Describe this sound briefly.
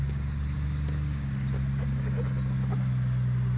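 Off-road Jeep engine running at a low, steady rumble while rock crawling, revving up and easing back several times as it works over the ledges.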